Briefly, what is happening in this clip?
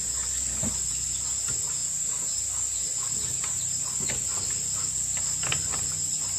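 A steady high-pitched insect chorus.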